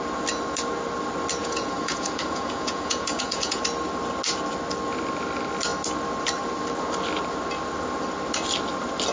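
Sharp, irregular clicks from handling a battery-powered Weller soldering iron converted to run on an 18650 cell: its plastic body and switch clicking as it is turned over and operated, the loudest click about four and a half seconds in. A faint steady tone runs underneath.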